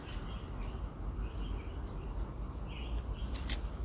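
Kitchen knife cutting pudachi wadi on a wooden board: a brief sharp double click near the end, over a low steady background hum with faint high chirps.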